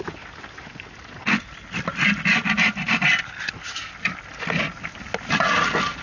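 Cooked rice spread and pressed in a hot metal pan, scraping and sizzling in irregular bursts that start sharply about one and a half seconds in.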